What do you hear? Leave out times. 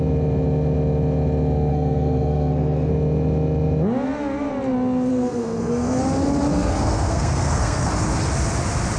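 A sport bike's four-cylinder engine at a drag strip start line idles.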